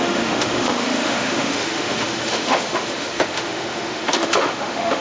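Scattered sharp clicks and taps of a screwdriver and screws against a mini stereo system's plastic back casing, with a quick cluster of the loudest ones near the end, over a steady engine-like drone in the background.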